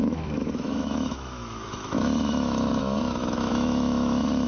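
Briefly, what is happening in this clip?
125cc two-stroke motocross bike engine revving hard and falling back over and over, with quick throttle chops and rapid blips where the pitch swings up and down.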